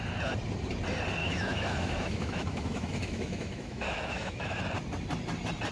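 CN freight train of boxcars rolling past close by, a loud steady rumble of steel wheels on rail. Intermittent high-pitched wheel squeal comes and goes, and near the end the wheels clack rhythmically over rail joints.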